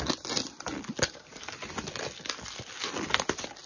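Clear plastic shrink-wrap being torn and peeled off a metal steelbook disc case, crinkling and crackling in quick sharp bursts.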